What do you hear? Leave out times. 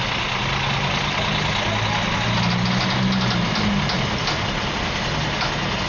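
Car cabin noise while driving through a flooded tunnel: engine and tyres running through water with a strong low rumble.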